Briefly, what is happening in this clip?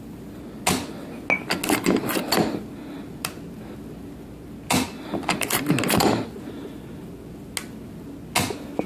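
Dry-fire clicks from a CZ75 SP01 Shadow pistol with a Cajun Gunworks disconnector.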